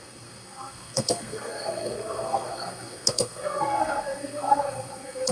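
Computer mouse button clicks, three quick pairs about two seconds apart, as lines are picked on screen.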